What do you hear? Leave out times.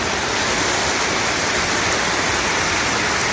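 Storm runoff rushing down a normally dry woodland ravine, pouring over small rock ledges and cascades in a steady splashing rush of water.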